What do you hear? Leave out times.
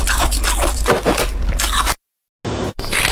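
Close-up biting and chewing of frosty white ice: many loud, fast crunches one after another.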